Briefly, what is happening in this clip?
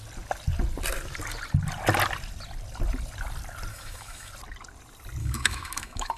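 Liquid trickling and splashing, with a few short knocks and low rumble.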